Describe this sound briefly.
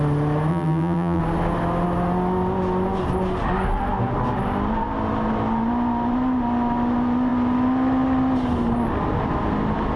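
Audi TT race car's engine heard from inside the cabin, driven hard round the circuit: the pitch climbs under acceleration and drops sharply at gearshifts and under braking, several times over. A faint high whine rises and falls with the revs.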